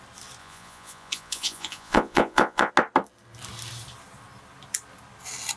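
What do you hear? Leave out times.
Leather strap being folded and smoothed by hand on a cutting mat, with soft scraping and rustling.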